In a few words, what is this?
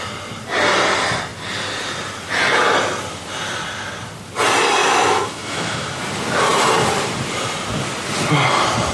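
breathing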